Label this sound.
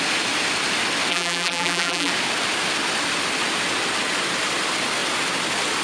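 stream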